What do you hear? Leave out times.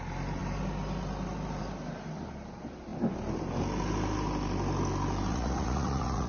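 Diesel engine of a JCB backhoe loader working while loading, revving up and down again and again, with a tractor's diesel engine running alongside.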